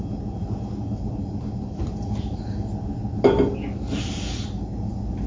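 A single short knock, as of something set down on a hard surface, about three and a half seconds in, followed by a brief rustle, over a steady low hum.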